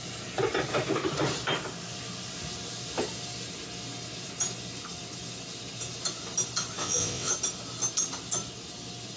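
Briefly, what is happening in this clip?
Kitchen clatter as cups, containers and utensils are handled on a counter.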